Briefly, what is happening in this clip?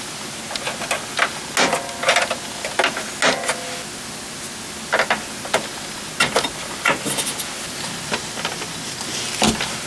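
Scattered clicks and knocks of small plastic and metal parts being handled during work on a boombox.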